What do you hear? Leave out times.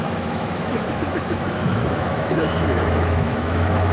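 Distant jeep engines crawling up a rock slope.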